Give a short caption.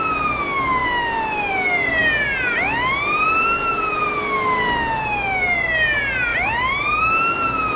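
Bosnian police car siren on the wail setting.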